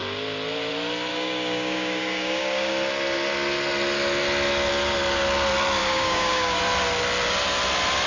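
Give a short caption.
Modified four-wheel-drive pulling truck's engine at full throttle on a pull.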